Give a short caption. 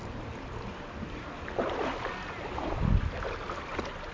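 Creek water running.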